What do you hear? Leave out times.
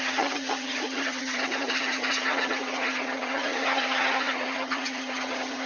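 Pressure washer jet spraying against a JCB Fastrac tractor's bodywork and tyres, a dense hiss over a steady hum.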